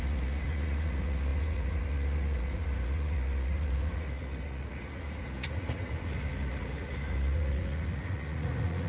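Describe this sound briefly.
A John Deere tractor's diesel engine running steadily, heard from inside its cab, with a combine working alongside.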